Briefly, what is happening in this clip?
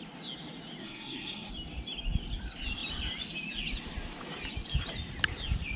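Chorus of small birds singing and chirping in the early morning, faint and continuous.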